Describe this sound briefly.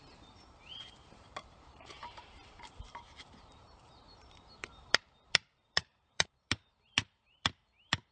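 Short peeled wooden poles clattering and knocking together as they are laid side by side across a log frame.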